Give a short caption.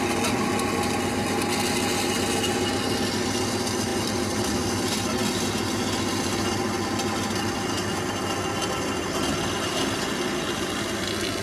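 Kasto SSB-A2-CNC-CC automatic vertical band saw running, its blade cutting through rectangular steel tubing.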